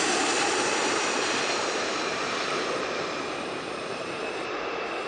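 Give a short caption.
McDonnell Douglas MD-82 jet airliner on landing approach passing low overhead.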